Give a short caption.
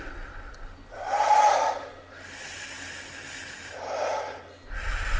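A person's laboured breathing.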